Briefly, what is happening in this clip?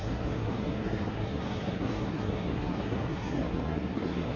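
Birds chirping in short, high, repeated calls over a steady rushing background noise.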